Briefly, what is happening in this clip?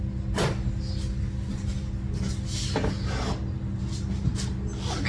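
Kitchen handling noises.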